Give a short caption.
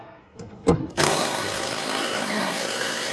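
Cordless power tools running nuts down onto the fifth-wheel rail bolts under a truck bed.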